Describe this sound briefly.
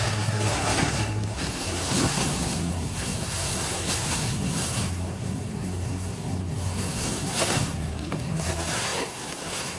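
Plastic bags, plastic film and cardboard rustling and crinkling in irregular bursts as someone rummages through a dumpster.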